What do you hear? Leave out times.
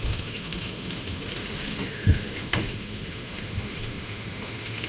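Banana paniyaram batter balls deep-frying in hot oil.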